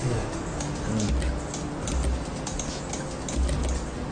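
Computer keyboard typing: light, irregular key clicks, a few a second.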